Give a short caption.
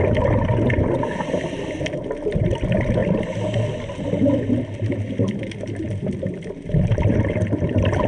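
Scuba diver's breathing through a regulator, heard underwater.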